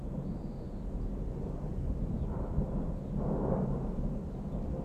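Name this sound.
thunder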